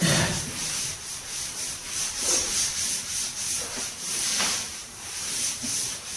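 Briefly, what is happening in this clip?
Cloth wiping chalk off a chalkboard in quick, repeated rubbing strokes.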